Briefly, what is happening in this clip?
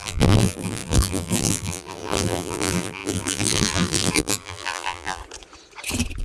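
Weimaraner panting hard after running in harness beside the bike, with clicks and knocks from a hand handling the handlebar camera mount.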